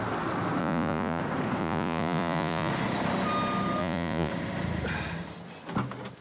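Lada car driving up and stopping, with steady engine and tyre noise that dies away about five and a half seconds in. A couple of knocks from the car door follow near the end.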